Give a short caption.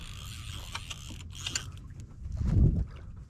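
Fly line being stripped in through the rod guides in short pulls.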